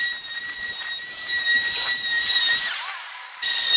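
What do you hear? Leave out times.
Electric palm sander running with a steady high-pitched whine as it sands a wooden board.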